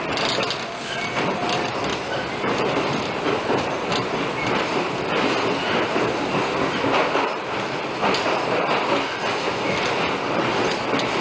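Subway train running through a tunnel, heard from inside at the front window: a loud, steady rumble of wheels on rail with rapid clicks and rattles. A faint rising whine fades out about one and a half seconds in.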